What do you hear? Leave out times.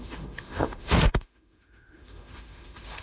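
A phone handled right against its microphone: a small knock.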